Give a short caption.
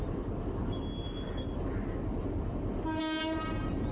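Steady low rumble of an idling locomotive at close range.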